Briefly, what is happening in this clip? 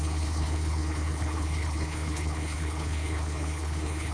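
John Deere 1026R compact tractor's three-cylinder diesel engine running at a steady speed while it drives the backhoe hydraulics for digging.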